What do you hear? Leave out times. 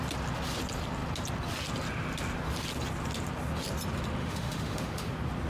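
A lineman's climbing gear on a wooden utility pole.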